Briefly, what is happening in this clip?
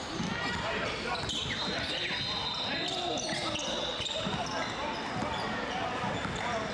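Basketball gym ambience during a game: balls bouncing on the hardwood court amid overlapping chatter from players and spectators.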